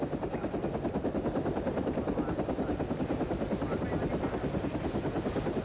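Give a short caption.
Helicopter rotor chopping steadily.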